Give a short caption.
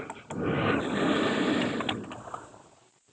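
A man breathing close to the microphone.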